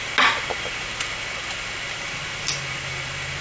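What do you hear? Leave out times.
Half a dozen light clicks and taps of small cosmetics being handled while mascara is applied.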